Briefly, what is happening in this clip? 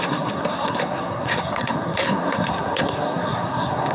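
Scattered clicks, taps and knocks at irregular intervals from hands handling the plastic body and chassis of a nitro RC monster truck, with the engine not running. A faint steady tone sits underneath.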